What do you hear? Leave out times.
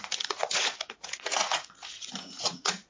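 Parchment baking paper crinkling as hands peel it down from the sides of a freshly baked cake.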